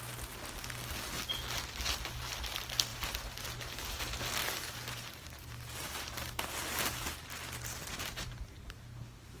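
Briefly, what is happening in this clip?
Plastic packaging crinkling and rustling as a poly mailer is opened and a hoodie is pulled out of its clear plastic bag.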